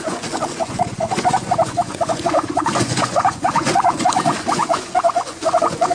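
Guinea pigs squeaking in a rapid series of short rising notes, several a second, starting about half a second in. Scattered crunching and rustling of guinea pigs chewing cucumber and moving in wood-shavings bedding.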